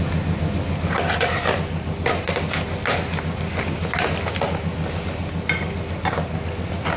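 Light, scattered clicks and scrapes of a metal spoon against a plastic takeaway tray and serving bowl as stuffed eggplant pieces are spooned out. A low steady hum lies underneath.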